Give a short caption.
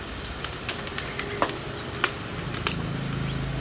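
Metal ladle knocking and scraping against a steel wok.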